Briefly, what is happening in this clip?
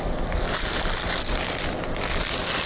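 Plastic crinkling and crackling as strips of small sealed bags of diamond-painting drills are handled, irregular and continuous.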